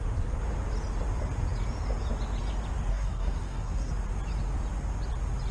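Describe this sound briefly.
Riverbank ambience: a steady low wind rumble with scattered short, high bird chirps and a few sharp clicks.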